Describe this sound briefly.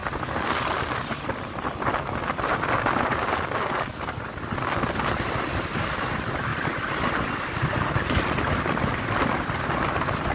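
Wind rushing over the microphone of a moving motorcycle, a steady dense noise, with the motorcycle's engine and tyre noise underneath.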